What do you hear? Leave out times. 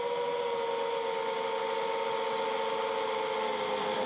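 FPV quadcopter's brushless motors and propellers whining steadily, as heard from the onboard camera, with a faint rush of air underneath; the pitch sags slowly.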